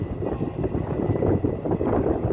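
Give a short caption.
Hidromek 410 crawler excavator working: its diesel engine running steadily under load.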